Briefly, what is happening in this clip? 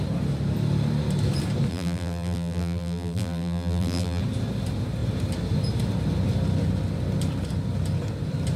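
City bus under way, heard from inside the cabin: a steady low engine drone and road rumble, with scattered light clicks and rattles.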